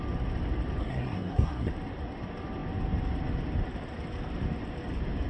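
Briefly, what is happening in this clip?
Steady low rumble of distant heavy machinery across a limestone quarry.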